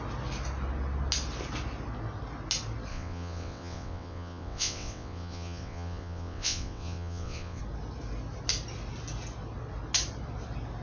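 Bonsai pruning scissors snipping shoots on an elm forest planting: about eight sharp snips, spaced a second or two apart.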